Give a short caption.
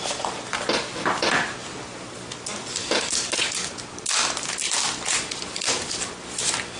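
Cardboard box inserts and plastic-wrapped accessories being handled: a busy, irregular run of rustles, clicks and light taps.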